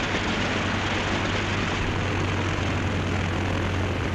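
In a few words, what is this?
aircraft engine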